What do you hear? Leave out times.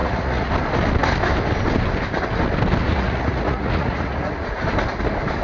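DR1A diesel multiple unit running at speed, heard through an open window: a steady rumble of the moving train with its wheels clicking and clattering over the rail joints.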